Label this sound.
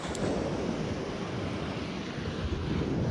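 ocean waves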